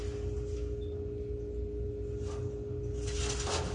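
A steady hum made of two close, even tones over a low rumble, with a few faint brushing noises.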